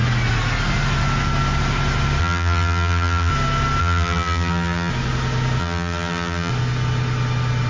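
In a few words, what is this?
van engine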